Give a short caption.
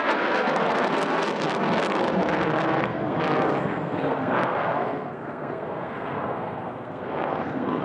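F-16 Fighting Falcon jet roar passing by, loud.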